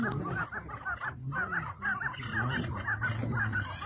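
Chukar partridges calling: a quick, continuous run of short, repeated clucking notes, several per second.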